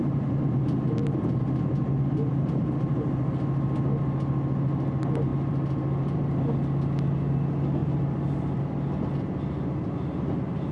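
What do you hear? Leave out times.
Cabin running noise of a KiHa 261 series diesel railcar travelling at speed: a steady low drone from the underfloor diesel engines and wheels on the rails, with a faint steady whine and scattered light clicks.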